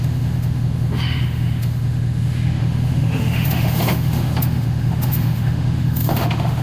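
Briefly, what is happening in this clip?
Pickup truck engine idling steadily, with a few faint knocks on top.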